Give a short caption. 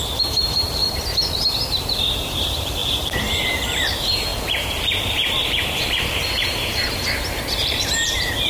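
Many small birds chirping, trilling and calling over one another in a continuous chorus, over a steady low background noise.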